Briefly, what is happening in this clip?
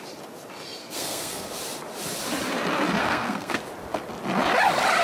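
Tent fabric rustling and rubbing with a zipper-like rasp and small clicks as the hot tent's door is opened from inside.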